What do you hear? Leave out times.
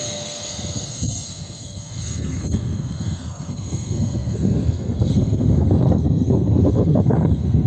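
90mm electric ducted fan of a model jet run up to full power for takeoff: a loud rushing roar with a steady high whine that starts right away.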